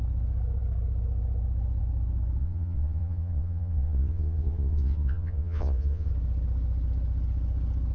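Boat engine idling with a steady low rumble and an even pulse. A few brief sharp sounds stand out about four and a half to five and a half seconds in.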